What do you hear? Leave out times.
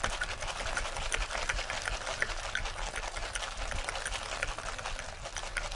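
Stainless steel cocktail shaker being shaken hard by hand: a fast, steady rattle of its contents against the metal tin.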